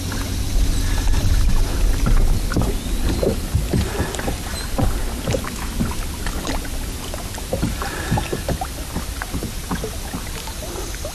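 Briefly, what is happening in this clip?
Small waves lapping against the hull of a small fishing boat: soft, irregular knocks and splashes over a low rumble.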